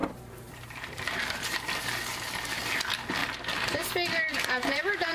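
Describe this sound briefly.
Frozen coffee cubes clinking and rattling against a polypropylene plastic pitcher as lye is stirred in with a silicone spatula.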